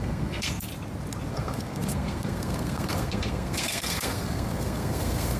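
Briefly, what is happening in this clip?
Metal clicks and creaks of a wire-mesh humane cat trap being handled and its door opened to let a cat out.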